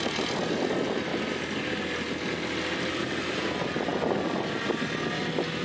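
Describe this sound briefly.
Gehl 3410 skid steer loader's engine running.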